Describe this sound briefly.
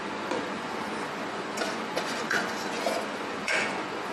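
Plastic measuring scoop knocking and scraping against the rim of a metal container while powdered milk is scooped out: a few short sharp clicks.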